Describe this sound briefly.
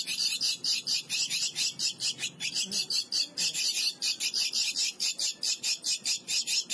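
Javan myna nestling begging for food.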